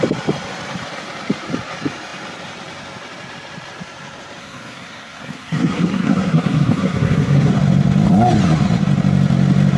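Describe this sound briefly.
Honda Hornet 250's small inline-four engine idling steadily.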